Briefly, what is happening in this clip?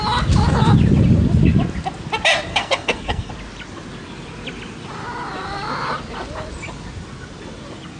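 Hens and a rooster clucking and calling while foraging, in scattered short calls.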